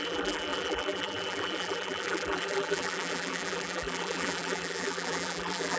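Electric bowl-lift stand mixer running steadily, its beater working batter in a steel bowl. Its tone shifts about two seconds in.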